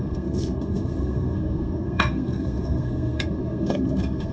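A few light clicks and knocks from a plate and a plastic bread-crumb canister being handled, the clearest about two seconds in and another near the end as the canister's lid is pressed on, over a steady low hum.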